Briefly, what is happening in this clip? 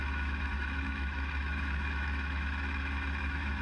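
Motorcycle engine running at a steady, low road speed, heard from the bike itself.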